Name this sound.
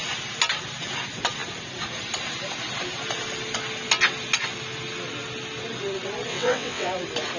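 frying food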